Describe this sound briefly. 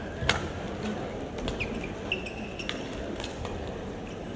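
Badminton doubles rally.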